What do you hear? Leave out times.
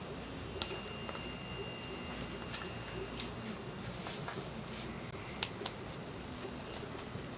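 Spatula stirring cookie dough in a stainless steel bowl.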